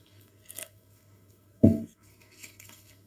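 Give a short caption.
Kitchen containers knocking and clinking as a blender jar of churned butter and a steel bowl are handled.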